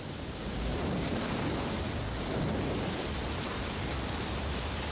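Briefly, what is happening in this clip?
Wind buffeting the camera's microphone during a parachute descent: a steady rushing noise.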